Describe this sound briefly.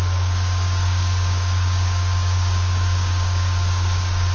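Steady low electrical hum with faint, steady higher tones above it, unchanging throughout.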